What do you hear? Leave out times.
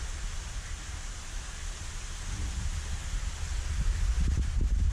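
Steady rushing, hissing water noise of a large aquarium's circulation and aeration, with an uneven low rumble underneath.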